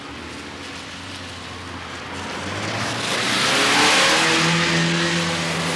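A car driving fast through a deep puddle on a wet road: a swelling hiss of water spray that peaks about three and a half seconds in, with the engine running beneath it.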